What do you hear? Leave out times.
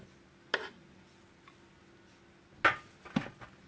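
A white plastic spatula knocking and scraping against a food processor's clear bowl and a stainless steel tray while shredded vegetarian meat floss is scooped out: a couple of soft knocks.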